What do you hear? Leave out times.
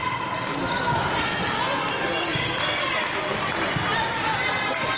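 Volleyball gym hubbub: players and spectators chattering and calling out, with volleyballs bouncing on the hardwood court.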